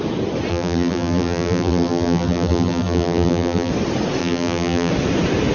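Steady wind rushing on the microphone, mixed with small waves breaking on a lake beach.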